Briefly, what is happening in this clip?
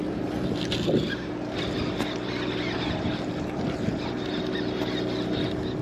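A boat engine running with a steady hum under wind and water noise.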